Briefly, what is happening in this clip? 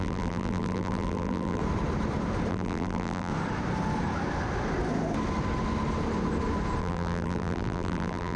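Go-kart engine running continuously as the kart drives, heard close up from the kart itself, its note wavering slightly with the throttle over a steady wash of noise.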